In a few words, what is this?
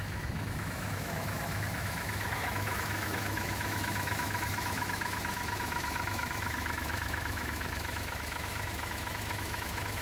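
truck engine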